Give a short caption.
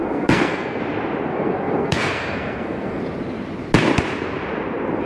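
Heavyweight Ariel Gold 500 g 16-shot fireworks cake firing its vertical aerial shots, which burst as peonies.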